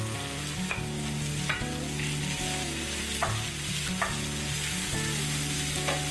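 Chopped onions sizzling as they fry in hot oil with spices and a green chilli, garlic and ginger paste, stirred with a wooden spatula in a white-coated frying pan; the spatula scrapes the pan several times.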